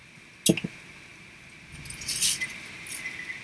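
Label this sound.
e-cigarette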